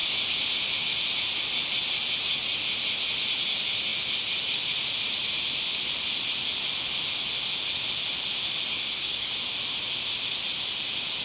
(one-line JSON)
{"title": "Kameyacho (Kojinguchidori), Kamigyo Ward, Kyoto, Kyoto Prefecture, Japan - Cicadas at Kamogawa Park", "date": "2013-08-15 10:02:00", "description": "Cicadas at Kamogawa Park (鴨川公園) in Kyoto, Japan, on a hot August morning. Traffic noise was less than normal, but still pretty loud. Recorded with an Olympus LS-10 recorder (built-in mics).", "latitude": "35.02", "longitude": "135.77", "altitude": "50", "timezone": "Asia/Tokyo"}